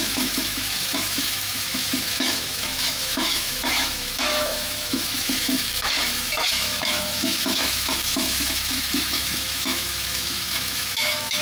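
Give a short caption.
Long metal spatula scraping and knocking against the bottom and sides of a large aluminium pot, stirring chopped onions and whole spices as they fry, over a steady sizzle.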